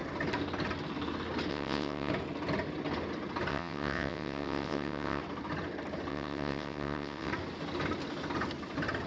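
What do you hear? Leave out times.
Small electric toy motor and its exposed gear train whirring and rattling as a homemade mini tractor drives along towing a trolley.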